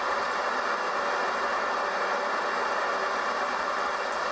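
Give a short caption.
A Kenwood TR-7950 2-metre FM transceiver tuned to AO-85's 145.980 MHz satellite downlink gives a steady rush of FM receiver noise from its speaker. Faint, wavering voices relayed through the satellite's FM repeater break through the noise now and then.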